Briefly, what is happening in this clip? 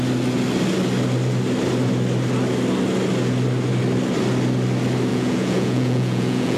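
Loud steady cabin drone of a Beechcraft Baron's two six-cylinder piston engines and propellers in flight.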